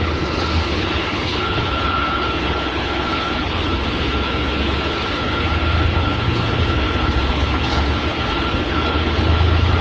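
Inside a moving double-decker bus on the upper deck: steady engine and road rumble with a thin, constant whine over it. The rumble swells a little about six seconds in and again near the end.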